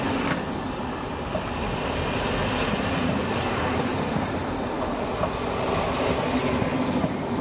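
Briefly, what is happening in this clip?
ČD class 754 'Brejlovec' diesel-electric locomotive arriving, its diesel engine running loud over a deep rumble.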